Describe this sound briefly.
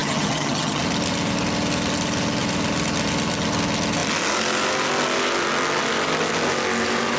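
Drag-racing V8s at the starting line, first running rough and low.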